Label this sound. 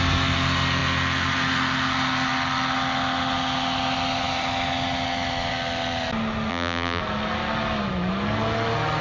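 paramotor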